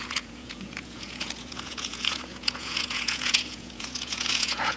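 Thin Bible pages being leafed through by hand: a faint papery rustling with small flicks and crinkles, busiest in the second half.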